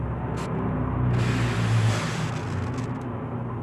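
A low rumble over a steady hum, swelling about a second in and easing off after two seconds, with faint clicks.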